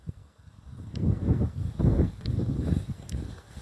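Soft footsteps on grass with rustling, a run of low thuds starting about a second in.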